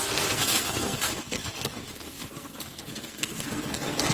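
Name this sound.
snow shovel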